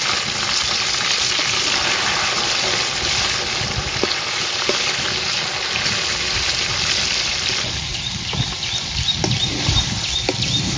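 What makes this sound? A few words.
frying fish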